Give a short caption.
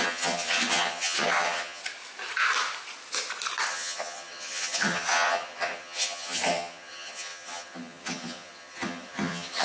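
Plastic lids being pressed and snapped onto plastic food storage containers.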